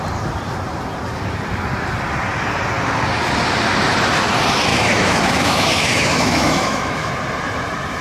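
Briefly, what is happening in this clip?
Road traffic going by: a steady background of vehicle noise.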